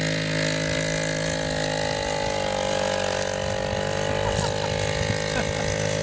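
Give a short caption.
Small youth ATV engine running steadily at a nearly constant pitch as the quad moves slowly across grass.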